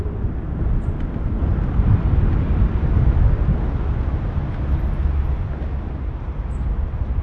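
A road vehicle going by: a low rumble that swells to its loudest in the middle and fades again, over steady outdoor traffic noise.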